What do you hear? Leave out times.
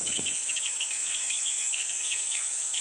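Steady high-pitched insect drone.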